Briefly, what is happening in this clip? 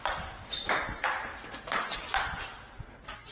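Table tennis rallies.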